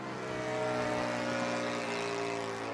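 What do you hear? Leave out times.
OS FS-120 Surpass III four-stroke glow engine running on new bearings, driving the propeller of a radio-controlled Yak 54 model plane in flight.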